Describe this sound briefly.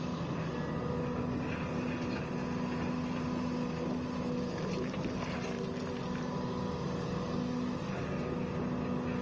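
Cat 335 Next Generation excavator's diesel engine and hydraulics running steadily as it works, a constant pitched hum with a few short knocks.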